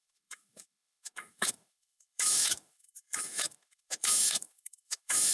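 Asahi Pentax Spotmatic's mechanical shutter and mirror being fired and wound at the 1-second speed: a few faint clicks, then four short clattering bursts about a second apart. The mirror is returning and the slow speed is working, now that the slow-speed gears have been oiled.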